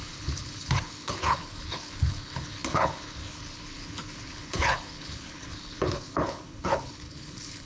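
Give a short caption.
Mushrooms and corn frying in butter in a nonstick frying pan, with a spatula stirring and tapping against the pan.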